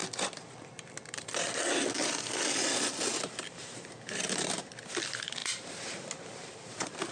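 Packing tape on a cardboard box being slit with a box cutter and torn open, with cardboard rustling in several bursts. A single sharp click comes about five and a half seconds in.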